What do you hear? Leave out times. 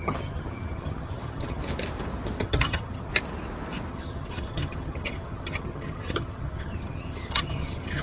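Irregular light clicks and knocks of a flat-blade screwdriver on a plastic electrical connector as its catch is pried and released, with a few duller thumps from hand and tool handling.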